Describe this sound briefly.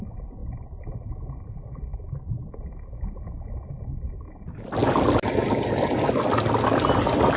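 Pot of oxtail stew with butter beans boiling hard and bubbling.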